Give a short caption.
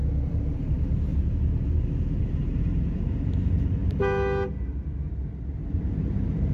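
A car's engine and road noise heard from inside the cabin, running steadily in third gear.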